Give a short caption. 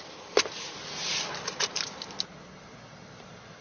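Metal clinks and knocks of a lid and cookware being handled.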